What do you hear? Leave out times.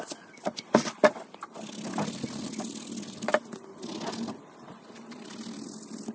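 Hands handling a leather wallet piece.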